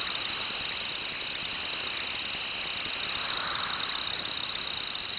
Aukštupėnai, Lithuania, screen EMF
Electromagnetic fields of information screen. Captured with SOMA Ether